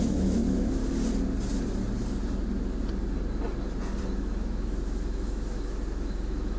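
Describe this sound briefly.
Car engine idling steadily, heard from inside the cabin while stopped.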